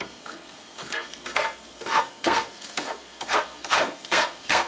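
Slotted spatula chopping and scraping scrambled eggs and sausage in a frying skillet, a string of sharp knocks about two a second that stops near the end.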